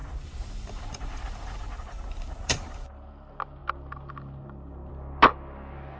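Low rumbling wind and handling noise with one sharp click about two seconds in. The sound then drops to a quieter background with a few light clicks, and about five seconds in comes a single sharp snap: a bolt-action spring airsoft sniper rifle (Novritsch SSG-24) firing.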